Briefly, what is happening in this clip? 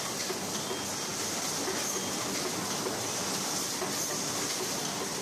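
Automatic rigid box making machine running in production: a steady dense mechanical clatter of many small clicks with a constant hiss.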